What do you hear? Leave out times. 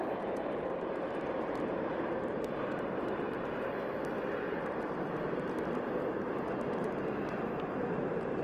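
Jet engines of a rear-engined regional jet at takeoff power on its takeoff roll along a snowy runway, a loud even roar.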